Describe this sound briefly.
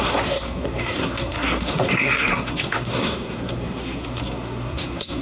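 Rustling, tapping and clicking of cardboard and plastic-wrapped game components being handled and unpacked, in irregular short bursts over a faint steady hum.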